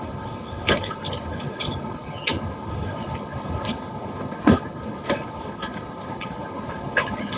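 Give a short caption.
Scattered sharp clicks and knocks over a faint background.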